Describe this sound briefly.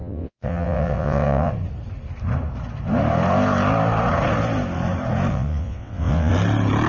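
Off-road race truck engine revving hard, its pitch rising and falling several times as it climbs.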